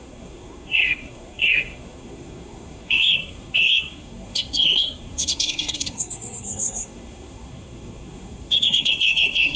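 Birdsong: separate short chirps and whistled notes, then a fast run of repeated descending notes near the end.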